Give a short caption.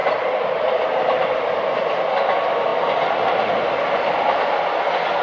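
Keihan electric train running over a steel railway bridge: a steady, loud rumble of wheels on rails and bridge girders.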